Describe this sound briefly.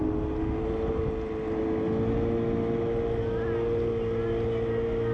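Snowmobile engine running steadily while it tows a sit-skier uphill on a rope.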